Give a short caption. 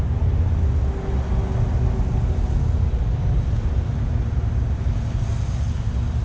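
Small gasoline engine of a Woodland Mills HM126 portable bandsaw mill running steadily.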